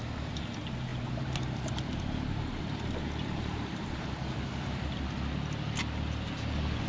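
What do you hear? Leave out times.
Boat engine running steadily at low speed, a low hum, with a few short knocks and clicks from tackle being handled on deck.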